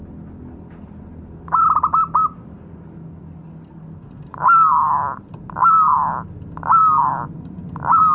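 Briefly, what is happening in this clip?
Zebra dove (perkutut) cooing.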